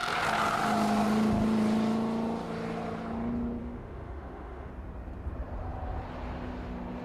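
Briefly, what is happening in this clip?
2014 Chevrolet Corvette Stingray's 6.2-litre LT1 V8 revving up and easing off again and again as the car is driven hard around a cone course.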